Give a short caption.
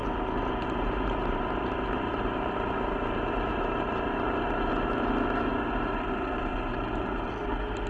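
Corven Triax 150 motorcycle's single-cylinder engine running under way.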